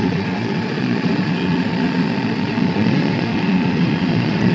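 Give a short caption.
Outboard motor running steadily at speed, driving a small boat along, over the rush of water and wind.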